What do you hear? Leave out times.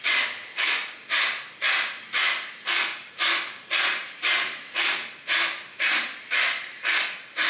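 Steam exhaust chuffs of a sound-fitted model steam locomotive pulling away.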